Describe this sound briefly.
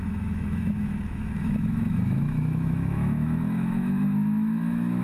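KTM 1290 Super Duke GT's V-twin engine at track pace, revving hard through the gears.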